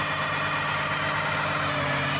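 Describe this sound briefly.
Burnout by a 1989 Mercury Grand Marquis with a 5.0-litre V8: the rear tyre gives a loud, steady screech while the engine runs steadily underneath.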